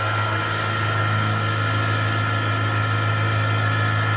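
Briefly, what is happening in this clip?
Milling machine spindle running with an end mill cutting a metal air-bearing block.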